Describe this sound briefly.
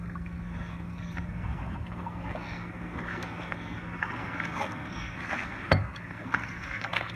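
Water lapping and splashing against a plastic kayak hull on choppy water, broken by a few sharp knocks on the hull.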